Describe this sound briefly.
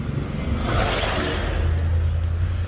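Street traffic passing close by: motorcycles and other motor vehicles going past one after another, each one swelling and fading over a steady engine and road noise.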